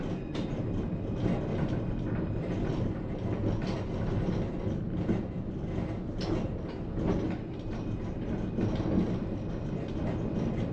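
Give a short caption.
Tram rolling along the rails with a steady low rumble, its wheels giving irregular clicks and knocks over the track.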